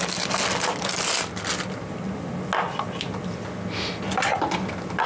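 Clear plastic bag holding a coiled HDMI cable crinkling as it is handled, then a few light clicks and knocks about halfway through, and more rustling near the end.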